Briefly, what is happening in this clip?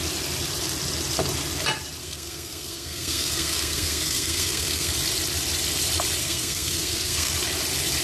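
Pork chop sizzling in hot oil in a nonstick frying pan.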